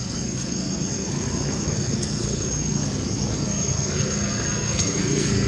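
Steady low drone of a distant engine under a thin high insect buzz. Just before the end, a long-tailed macaque starts crying loudly in shrill, broken calls.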